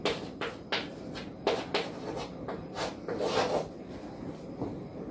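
Chalk writing on a blackboard: a run of short taps and scratches as letters and bond lines are drawn, with a longer scrape about three and a half seconds in.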